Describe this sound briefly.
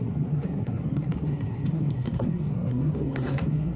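Steady low background hum.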